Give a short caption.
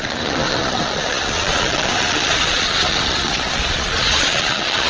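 Sea waves washing onto a beach.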